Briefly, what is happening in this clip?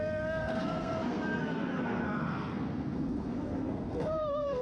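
Kraken steel roller coaster ride from a rider's seat: loud wind rush over the microphone and track rumble.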